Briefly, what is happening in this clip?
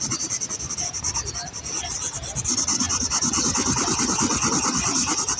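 Coloured pencil shading back and forth on workbook paper.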